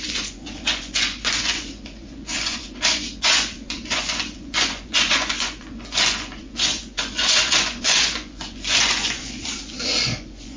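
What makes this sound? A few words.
kitchen knife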